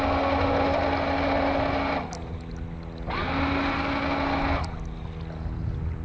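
Sidepower 40SE electric bow thruster running in two bursts: its motor hums and the water churns through the tunnel for about two seconds, stops for about a second, then starts again with a short rising whine and runs for about a second and a half. It is being tested just after installation and is working.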